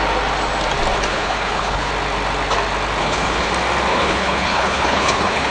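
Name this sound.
heavy machinery engine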